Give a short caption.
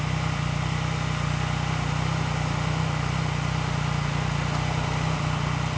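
Yamaha MT-09's inline-three engine idling steadily at a standstill.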